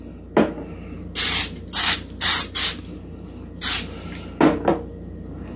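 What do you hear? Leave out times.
Aerosol can of olive oil cooking spray hissing in bursts onto a foil-lined baking sheet.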